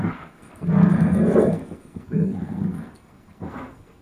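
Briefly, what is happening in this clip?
A young German Shepherd and a young Old English Sheepdog growling in play while tugging on a toy.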